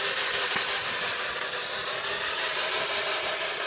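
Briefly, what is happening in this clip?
Steady loud hiss of static or heavily boosted background noise.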